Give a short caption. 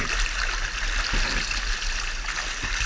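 Shallow creek water running over a gravel bed, picked up close to the surface by a waterproof action camera.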